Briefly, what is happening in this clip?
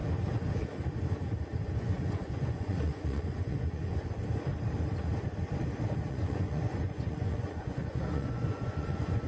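Steady cabin noise inside a Boeing 747-400 on its descent to land: a low rumble of engines and rushing air.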